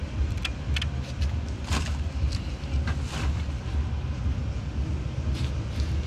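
A steady low rumble from an idling vehicle engine, with several short, sharp clatters of junk being shifted in an SUV's cargo area, the loudest about two seconds in.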